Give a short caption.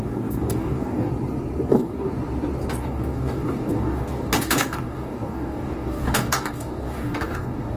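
Wooden cattle squeeze chute with its gates and levers knocking and clanking at irregular intervals over a steady low rumble.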